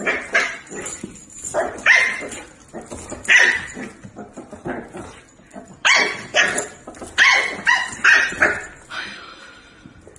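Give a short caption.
Dogs barking.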